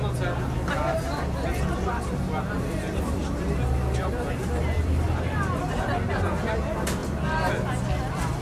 graz iv. - markt am lendplatz
markt am lendplatz